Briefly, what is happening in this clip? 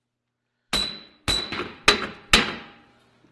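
Hammer blows on the seized rear wheel bearing hub of a Subaru Legacy, struck to break it loose.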